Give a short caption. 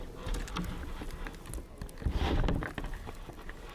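Water sloshing and splashing with irregular knocks and thumps as a plastic bottle packed with dry ice is handled and set down in warm water.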